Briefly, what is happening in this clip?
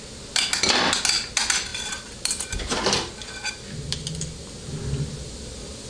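Irregular metallic clicks and clinks of a steel snap ring being pried out of and worked in a Ford C6 forward clutch drum with a pick, steel on steel.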